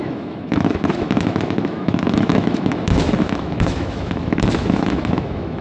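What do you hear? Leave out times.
Fireworks display: a rapid, near-continuous string of bangs and crackles.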